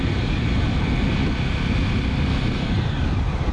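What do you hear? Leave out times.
Motorcycle engine running on the move, its pitch rising and falling a few times with the throttle, over a heavy low rumble of wind on the microphone.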